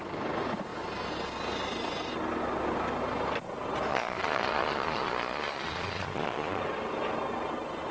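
A car engine running with a steady, noisy rumble, broken off abruptly about three and a half seconds in.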